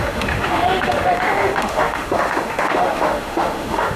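Footballers' shouts and calls on the pitch during play in the goalmouth, with scattered short, sharp knocks throughout.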